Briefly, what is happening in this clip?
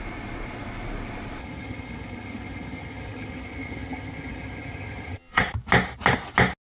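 A pot of chicken and bones simmering in water on a gas stove, heard as a faint steady hiss.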